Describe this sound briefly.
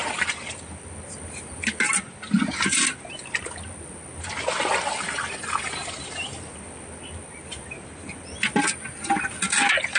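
Muddy water being bailed out of a small pit with a metal pot.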